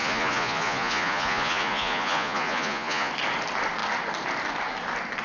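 Ringside audience applauding steadily, dying away near the end.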